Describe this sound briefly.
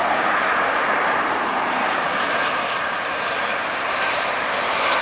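Boeing 737-400's CFM56-3 turbofan engines on final approach, a steady jet engine noise as the airliner comes in low with its gear down.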